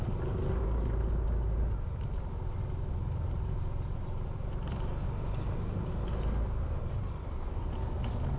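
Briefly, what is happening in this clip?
Motorcycle riding at steady speed: the engine runs continuously under heavy low wind rumble on the camera's microphone.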